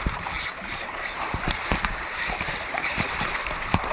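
Small sea waves washing against shoreline rocks, with two short hissing surges and scattered light clicks and knocks.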